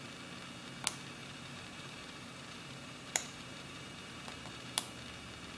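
A lock pick clicking against the pins of a Best 7-pin interchangeable-core padlock during single-pin picking: three sharp metallic clicks, about a second in, at three and a half seconds and at five seconds, with a faint tick just before the last.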